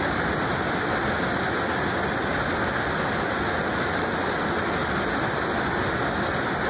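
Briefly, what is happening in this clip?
Steady rush of flowing river water, an even unbroken hiss.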